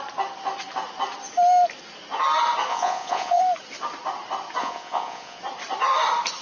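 Chickens clucking in short, repeated pulses, with two loud, brief, even-pitched calls and a couple of louder rough calls in between.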